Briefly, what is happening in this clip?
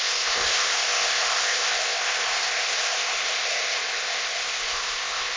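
Arugula, broccoli rabe and garlic sizzling in a hot cast iron skillet.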